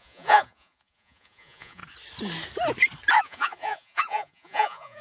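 Dogs barking and whining: a single bark about half a second in, a gliding whine around the middle, then a quick run of short yaps over the last two seconds.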